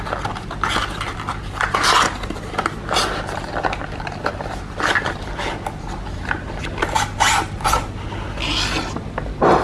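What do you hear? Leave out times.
Cardboard box and paper packaging handled by hand: irregular rubbing, scraping and sliding as the inner tray is worked out of the box and the paper manual is lifted out, with a few sharper knocks and clicks.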